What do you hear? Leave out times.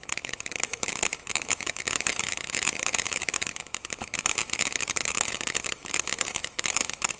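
Ground fountain firework hissing as it sprays sparks.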